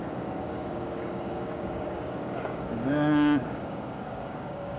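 Small engine running steadily, with a short vocal sound from a man just after two and a half seconds in.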